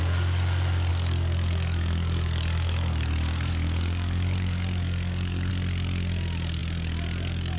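ATV engine running steadily at one even pitch, without revving.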